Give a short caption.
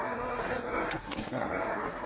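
Off-road enduro motorcycle engine running hard on a rough dirt trail, heard from a camera mounted on the bike, with a string of sharp knocks and clatter from the ride over rough ground.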